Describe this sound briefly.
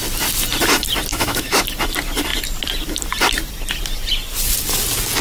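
Male red kangaroo sniffing at a female's rear in a run of short, irregular sniffs and snuffles. He is testing her urine to tell whether she is ovulating.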